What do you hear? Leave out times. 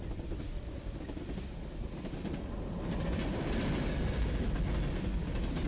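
Freight train of covered hopper cars rolling past close by: a steady rumble of steel wheels on rail with rhythmic clicking over the rail joints.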